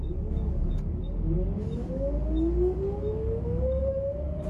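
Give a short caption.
Volvo B7RLE bus's ZF automatic gearbox whining, rising steadily in pitch as the bus accelerates in gear, over the low drone of the diesel engine and road noise inside the saloon.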